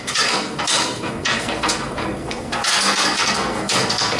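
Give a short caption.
Steel chain of a hand-operated chain hoist clinking and rattling as the hand chain is pulled to move a heavy lathe tailstock.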